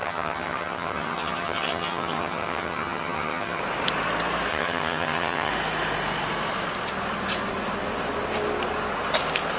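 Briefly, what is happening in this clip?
Light metal jingling, like keys, over steady street and traffic noise.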